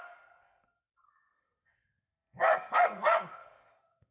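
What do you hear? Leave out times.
A dog barking angrily in short volleys.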